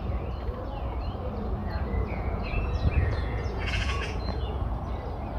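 Wild birds calling and singing, a mix of short whistled notes, with a harsh, buzzy call about two-thirds of the way through and another at the end, over a steady low rumble.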